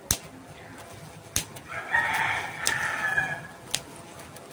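Pruning scissors snipping through the small twigs of a Streblus asper bonsai, five sharp snips about a second apart. A rooster crows in the background about two seconds in, for a second and a half.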